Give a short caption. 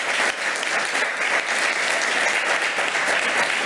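Audience applause in a lecture hall, many people clapping steadily and without a break.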